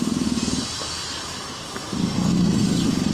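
African leopard purring, a low rattling purr that stops about half a second in and starts again after a pause of about a second. The female is in heat.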